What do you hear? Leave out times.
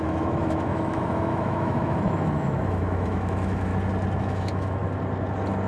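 The Detroit Diesel Series 60 engine of an MCI D4000 coach, heard from on board as the bus drives.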